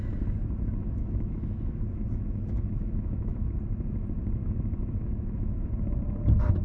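Car idling while stopped at a red light, heard from inside the cabin as a steady low rumble. A single short knock near the end.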